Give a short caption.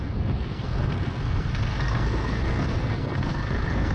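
Motorcycle engine running as the bike is ridden along a street.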